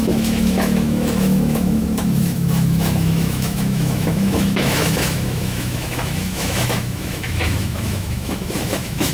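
Handling noise of a person dressing and putting on a belt: rustling with scattered clicks and knocks, two sharper ones about nine seconds in, over a low steady hum.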